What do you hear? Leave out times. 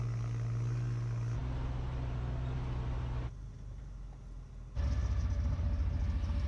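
Engine of a tracked Bombi snow vehicle running as it tows a Jeep through snow on a rope. It is heard in a string of short clips that cut off suddenly, the loudness jumping at each cut.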